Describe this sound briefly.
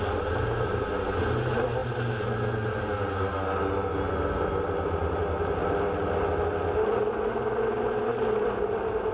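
DJI Phantom quadcopter's motors and propellers heard from the drone's own onboard camera: a steady whine whose pitch drifts up and down as the drone manoeuvres, over a low rumble that swells and fades.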